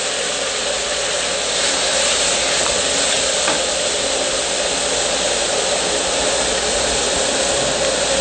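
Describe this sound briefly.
Gas wok burner running with a steady rush under a wok, with sauce bubbling and sizzling in the wok.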